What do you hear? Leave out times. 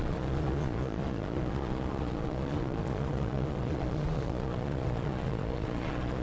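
A steady low mechanical hum, like an engine's, over a constant rushing noise.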